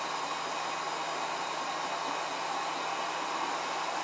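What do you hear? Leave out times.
Electric honey extractor running: a steady whir with a constant low hum.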